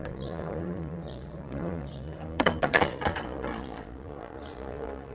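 Sharp clicks and knocks of plastic and metal parts about two and a half seconds in, as a 2003 Saab 9-3's air box and intake hose are worked loose by hand. A steady low hum comes before them.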